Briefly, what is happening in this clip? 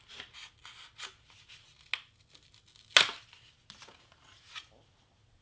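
Craft knife cutting through cardstock on a cutting mat: a run of short strokes.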